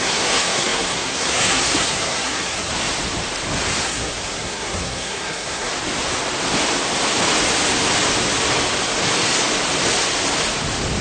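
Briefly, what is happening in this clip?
Steady rush of churning sea water from a moving cruise ship, with wind blowing across the microphone.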